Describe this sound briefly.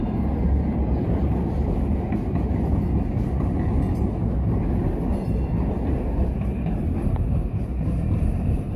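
DART light rail train running alongside on its street-level track: a steady loud rumble with a faint high whine at times.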